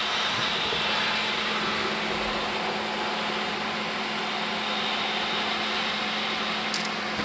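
Steady fan hum with a low drone from a Traeger pellet grill running at temperature, with one brief high click about six and a half seconds in.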